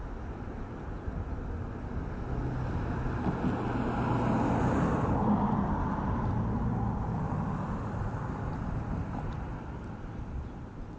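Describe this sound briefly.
Road traffic on a bridge.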